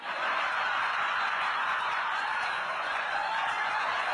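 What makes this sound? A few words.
audience laughter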